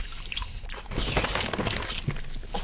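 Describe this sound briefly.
A person eating pizza greedily, biting and chewing loudly with a quick, irregular run of mouth smacks and crunches.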